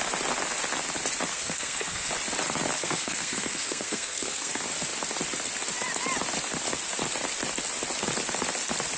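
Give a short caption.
Heavy rain falling steadily, a continuous hiss with a dense patter of drops.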